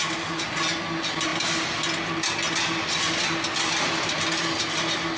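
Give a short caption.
Steel ball skew rolling mill running, hot steel bar being rolled into balls: a steady drive hum under a dense, irregular clatter of metal clicks and knocks.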